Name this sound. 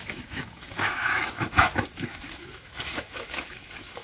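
running water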